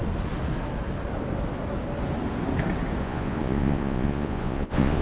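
Airport terminal background noise: a steady hiss with faint distant voices, broken by a brief dropout near the end.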